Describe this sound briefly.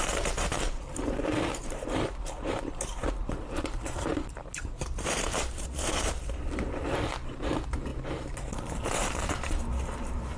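Close-up biting and chewing of frost-covered ice: a dense run of crisp crunches and crackles.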